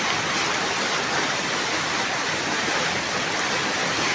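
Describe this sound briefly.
Muddy flash-flood torrent rushing and churning, a steady, unbroken noise of fast-moving floodwater.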